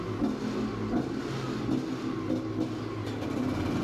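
2005 Gas Gas EC 250 two-stroke enduro motorcycle engine running at a fairly steady throttle while the bike is ridden through a concrete underpass.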